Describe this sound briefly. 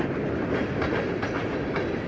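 Freight train of tank cars rolling past, steel wheels rumbling and clattering on the rails.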